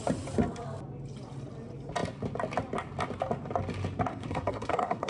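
Ice cubes tipped from a scoop into a plastic blender jar over mango chunks, clattering and clinking rapidly through the second half. A brief hiss comes about a second before.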